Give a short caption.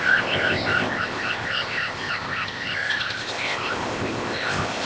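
Ocean surf washing steadily.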